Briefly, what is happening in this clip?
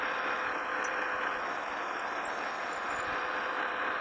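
Metal lathe running steadily, with a drill bit being fed into round steel stock by the tailstock handwheel.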